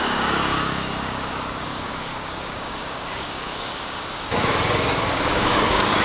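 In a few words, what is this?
motorcycle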